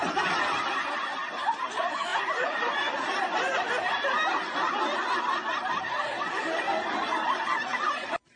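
Several people laughing loudly together, many voices overlapping, cut off abruptly near the end.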